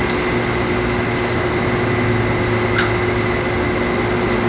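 Steady room noise with a constant low hum and a fainter high whine, broken by a few faint soft ticks.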